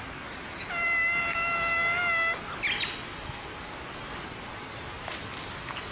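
Cat giving one long, steady yowl lasting about a second and a half, followed by a few short, faint high-pitched chirps.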